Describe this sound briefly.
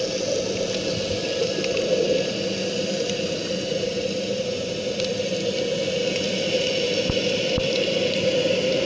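Underwater sound muffled through an action camera's waterproof housing: a steady hiss with a held hum.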